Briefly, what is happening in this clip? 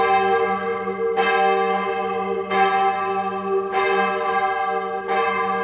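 Large Grassmayr-cast bronze church bells swinging and ringing, heard close up inside the bell tower.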